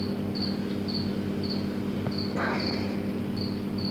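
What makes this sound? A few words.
cricket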